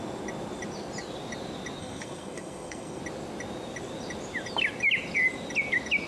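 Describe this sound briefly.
Male Japanese thrush (kurotsugumi) singing.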